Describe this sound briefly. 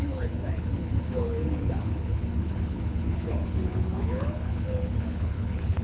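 Leyland Panther bus's rear-mounted diesel engine running steadily, heard from inside the saloon.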